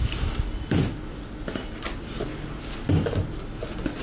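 Two sharp knocks, about two seconds apart, as jars of peanut butter are taken from a cardboard box and set down, with rustling of bubble wrap and cardboard in between.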